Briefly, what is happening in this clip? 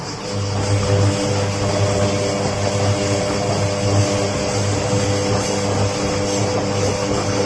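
Castor C314 front-loading washing machine on a cotton wash.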